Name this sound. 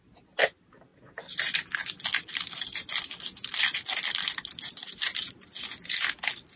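packaging bag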